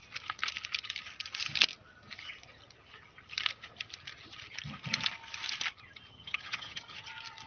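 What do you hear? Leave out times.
Irregular small clicks and crackles of a mesh fishing net and the wet leaves and debris caught in it being picked apart by hand.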